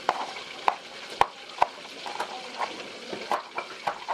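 Kitchen work at the stove: a run of sharp, irregular clinks and knocks of a utensil against cookware, a few ringing briefly, over a steady hiss like food sizzling in a pan.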